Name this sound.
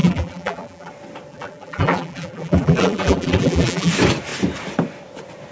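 cardboard box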